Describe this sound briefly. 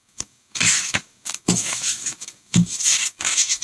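Paper rustling and sliding as a stiff paper reply card is picked up, handled and laid on the table, in several short bursts.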